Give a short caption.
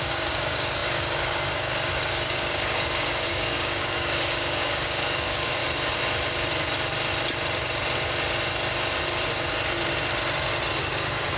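A steady mechanical drone: a low rumble with a few held tones above it, running evenly without a break.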